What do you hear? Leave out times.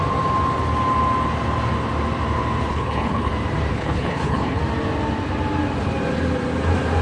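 Volvo B7TL double-decker bus heard from inside the passenger saloon as it accelerates, its six-cylinder diesel engine running under load. A high whine runs over the engine.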